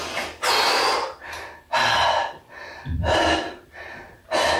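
A man breathing hard from exertion during leg raises: a strong mouth exhale about every second and a half, with softer breaths in between.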